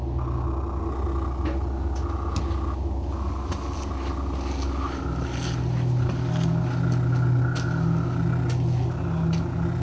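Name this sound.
drone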